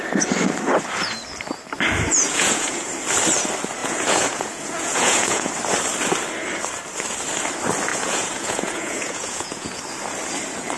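Footsteps rustling through tall grass and ferns on a forest floor, with faint birdsong: a few short high chirps about two and a half seconds in.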